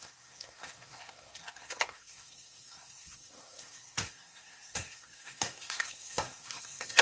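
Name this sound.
rooster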